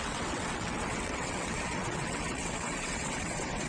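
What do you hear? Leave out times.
Steady loud rush of a moving passenger train heard from inside the coach: wheels running on the rails, mixed with wind buffeting the microphone.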